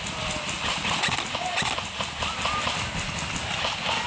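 Two single shots from a Krytac Trident MK-II CRB airsoft electric rifle, sharp and loud, a little over a second in and about half a second apart.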